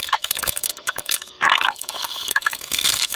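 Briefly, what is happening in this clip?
Clicks and knocks of a tape measure and tools being handled on a metal base plate on a workbench.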